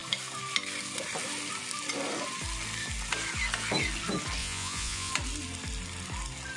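Shell-on shrimp frying in hot butter and garlic in a stainless steel pan, with a steady sizzle, while a metal spoon stirs them, clicking and scraping against the pan.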